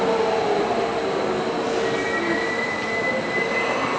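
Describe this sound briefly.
Electric train noise at a station platform: a steady hum and whine beside a stopped commuter train.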